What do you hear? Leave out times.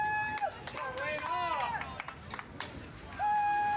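Voices of players and spectators calling out and chattering at a softball field.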